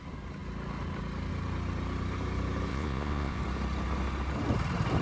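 Scooter's small engine running steadily as it rides along; the engine note grows a little stronger after about a second and drops away shortly before the end.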